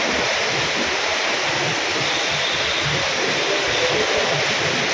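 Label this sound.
rain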